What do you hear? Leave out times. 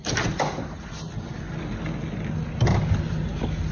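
Knocks, bumps and rubbing as an acoustic guitar is picked up and carried through a doorway, over a steady low rumble of handling.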